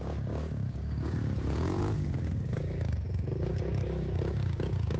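Dirt bike engine running and revving as the bike is ridden off, its pitch rising and falling about two seconds in.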